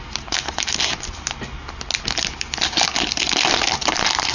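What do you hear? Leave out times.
A Panini Mosaic football card pack's wrapper being torn open and crinkled by hand.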